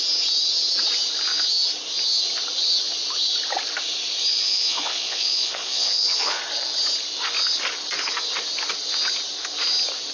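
Insects calling in a steady high-pitched chorus that pulses about two to three times a second, with a run of small sharp ticks in the second half.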